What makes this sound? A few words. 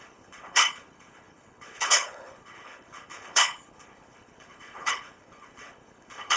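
barbell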